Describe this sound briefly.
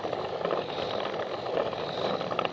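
Battery-powered Plarail toy train running on plastic track, heard from on board.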